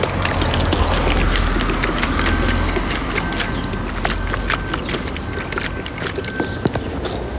Sound effects > Human sounds and actions
drinking water fast